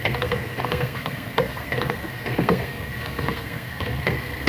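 Wire whisk stirring thick chocolate sauce in a stainless steel pot, with light, irregular clicks and scrapes of the tines against the metal as the chocolate melts into the sauce.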